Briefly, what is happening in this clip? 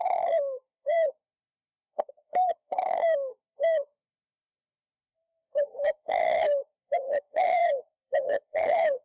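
Spotted dove (tekukur) cooing, a bird-lure call: loud, repeated short coos in phrases.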